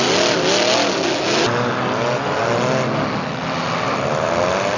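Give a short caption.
Demolition derby cars' engines revving hard, rising and falling over and over as the cars ram each other, with several sharp metal impacts from collisions along the way.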